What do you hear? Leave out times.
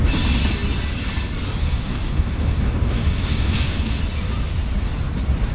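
Freight cars of a long CSX mixed freight train rolling past: covered hoppers, boxcars and tank cars. Their wheels make a steady heavy rumble on the rails, with high-pitched wheel squeals that come and go many times.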